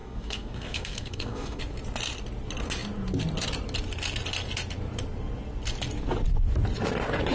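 Plastic LEGO Technic parts clicking and clattering as a partly built chassis is handled, folded and its pieces pressed into line, with many short sharp clicks and one dull thump about two-thirds of the way through.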